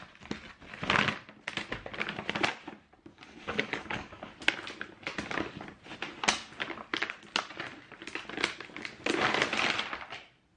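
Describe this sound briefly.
Cardboard shoebox and its paper wrapping being handled: irregular rustling and crinkling with knocks of the box.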